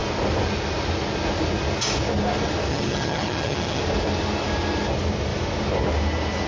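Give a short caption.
Diesel railcar running along single jointed track, heard from inside the cab.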